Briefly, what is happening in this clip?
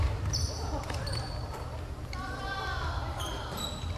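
Sounds of a basketball game on a hardwood gym floor.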